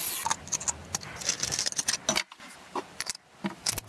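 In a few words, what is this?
angle grinder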